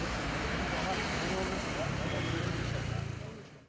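Loud street noise: traffic with indistinct voices in the background, cutting off suddenly near the end.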